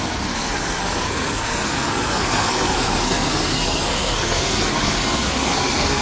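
Busy street traffic: double-decker buses and other vehicles driving past with engines running and tyre noise, getting a little louder from about two or two and a half seconds in as a bus pulls by close.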